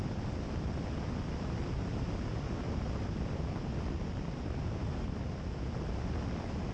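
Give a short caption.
Loud, steady rush of airflow buffeting the microphone of a camera mounted outside a Jabiru J160 light aircraft in flight, with the drone of its engine and propeller running beneath it.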